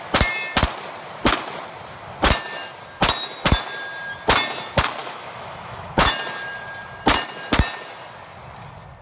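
A Tanfoglio EAA Witness Stock III pistol fired about a dozen times at an uneven pace, most shots followed by the ring of hit steel targets. The last shot comes about 7.5 seconds in, and its echo and ringing fade away.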